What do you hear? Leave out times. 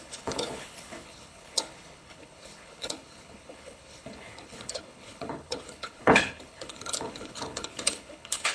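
Irregular metallic clicks and clanks of a C-clamp valve spring compressor being handled and taken off an engine's cylinder head.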